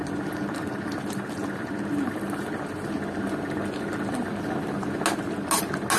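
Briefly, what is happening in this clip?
Metal ladle scraping and clinking against an aluminium wok while stirring a simmering pork-and-greens stew, over steady bubbling of the broth.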